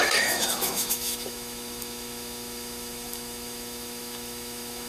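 A light rustle of handling, a sharp click about half a second in, then a faint steady electrical hum.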